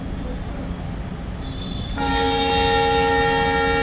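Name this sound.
train horn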